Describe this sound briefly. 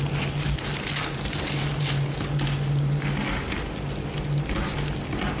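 Bread deep-frying in hot oil: an irregular sizzle and crackle, over a steady low hum.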